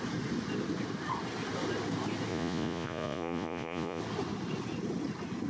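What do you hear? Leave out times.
Lake water rushing and splashing around inflatable towed tubes, over steady wind noise on the microphone, with faint shouts from the riders.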